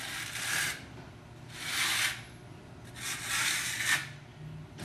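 Magic trowel scraping across a wet coat of QuarryStone textured plaster: three long strokes of about a second each, with short pauses between them.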